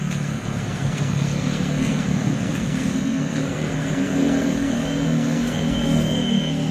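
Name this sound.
engine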